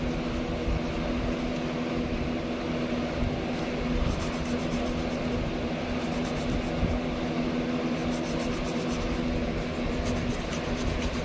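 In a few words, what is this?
pencil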